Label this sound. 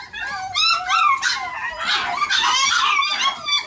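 puppy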